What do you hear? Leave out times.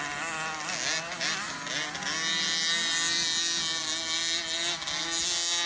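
Several 50cc two-stroke motocross bikes racing, their high-pitched engines overlapping and rising and falling in pitch as the riders open and close the throttle.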